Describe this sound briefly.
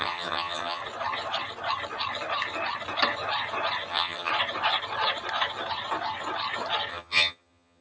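Metal spoon stirring a wet egg-and-seasoning mixture in a ceramic bowl, a steady run of quick clinks and scrapes against the bowl.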